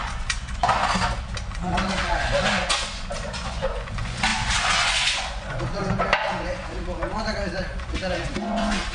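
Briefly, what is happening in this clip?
Steel pots, plates and ladles clinking and clattering around a homa fire pit, with people's voices.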